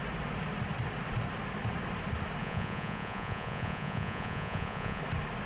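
Steady rumbling background noise, with a few faint short clicks.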